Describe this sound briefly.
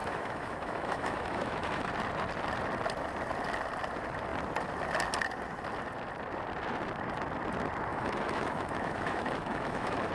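Trek 4900 mountain bike rolling down a gravel road: a steady crunch of the tyres on gravel with the bike rattling, and a few sharp knocks over bumps.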